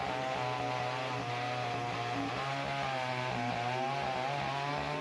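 Yellow McCulloch two-stroke chainsaw cutting through a log round, its engine under load with the pitch wavering up and down.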